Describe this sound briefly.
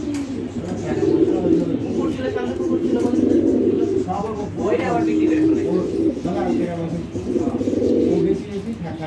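Domestic pigeons cooing in low, warbling, overlapping coos that keep going.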